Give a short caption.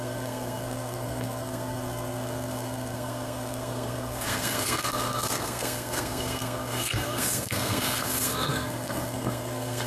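Steady electrical mains hum.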